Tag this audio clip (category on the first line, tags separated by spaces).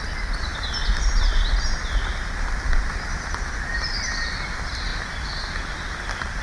Soundscapes > Nature
phenological-recording natural-soundscape data-to-sound sound-installation artistic-intervention Dendrophone soundscape alice-holt-forest nature weather-data raspberry-pi field-recording modified-soundscape